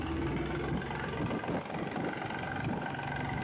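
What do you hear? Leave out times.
Engines of river barges running steadily, with several engine pitches heard at once.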